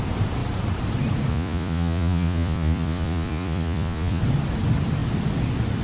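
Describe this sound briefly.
Low, steady rumble of an Airbus A330-200 airliner's jet engines as it climbs out overhead. Insects chirp throughout in a high, evenly pulsing trill.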